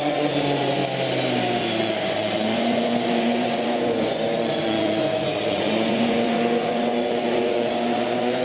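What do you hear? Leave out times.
Minimoto's small two-stroke engine heard from on board, its pitch rising and falling over and over as the throttle is opened and closed through the corners.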